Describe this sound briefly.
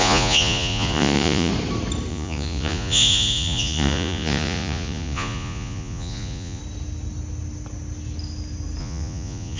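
Badminton rally in a sports hall.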